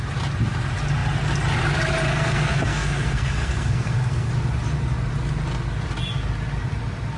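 Mahindra Thar's engine running steadily at low speed, a low hum heard from inside the cabin as the SUV creeps along.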